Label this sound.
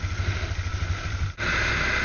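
ATV engine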